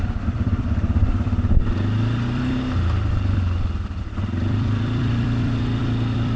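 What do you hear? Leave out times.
ATV engine running at trail speed, its pitch dipping and picking up again several times as the throttle is let off and reopened. Occasional knocks and clicks are heard.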